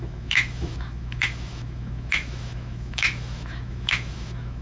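Two people snapping their fingers together in a slow, steady beat, about one snap a second, the snaps landing nearly but not quite at once.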